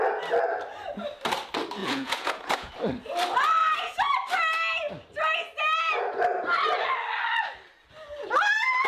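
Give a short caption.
Excited shouting, shrieking and laughing voices in a toy foam-dart blaster fight, broken by many sharp clicks and snaps of the blasters being fired and worked.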